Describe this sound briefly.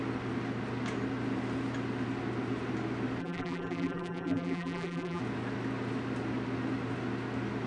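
Steady mechanical hum from a running kitchen appliance.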